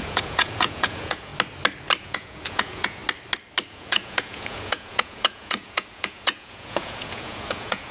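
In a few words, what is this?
hatchet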